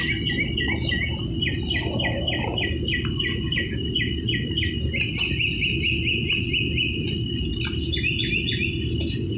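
A bird chirping rapidly and without pause, several short sliding chirps a second, louder for a stretch about five and a half to six and a half seconds in, over a steady low background rumble.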